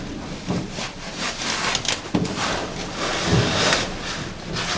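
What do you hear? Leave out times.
Caver working along a rope through a tight rock squeeze.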